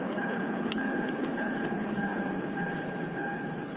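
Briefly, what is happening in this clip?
Twin-engine jet airliner's engines on landing approach.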